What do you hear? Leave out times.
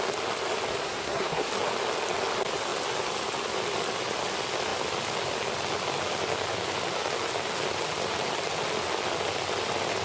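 Heavy rain pouring steadily onto flooded streets: a dense, even hiss of rain on standing water.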